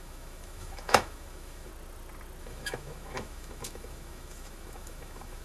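Small handling sounds at a desk: one sharp tap about one and a half seconds in, then a few light clicks and soft rustles as a sheet of white paper is handled over a small box.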